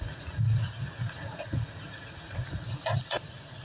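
Mutton in water coming to a boil in an aluminium pot on a gas burner: faint bubbling and stirring with a metal ladle, and two quick knocks of the ladle against the pot near the end.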